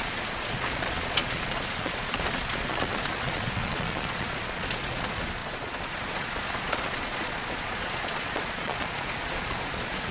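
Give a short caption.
Steady rain pattering on an attic skylight, with many sharp drop ticks on the glass.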